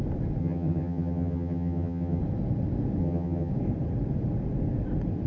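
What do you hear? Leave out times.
Steady cabin noise of a Boeing 737-300 in descent: its CFM56-3 engines and the rush of air past the fuselage, heard from a window seat over the wing. The sound is a low, even rumble-hiss with no change in level.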